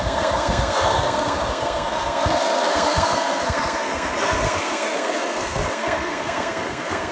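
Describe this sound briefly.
Pneumatic rice-husk conveyor running.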